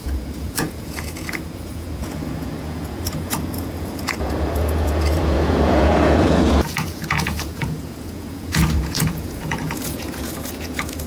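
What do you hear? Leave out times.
Small metal clicks and taps of hand tools and fingers on an antique pepper grinder's rusty top plate, crank and pin as it is taken apart.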